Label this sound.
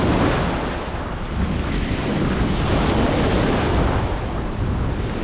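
surf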